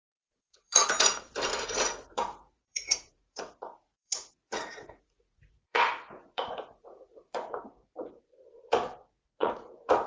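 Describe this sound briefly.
Scattered metal clanks, clicks and knocks from tooling being handled and fitted at a Bridgeport milling machine.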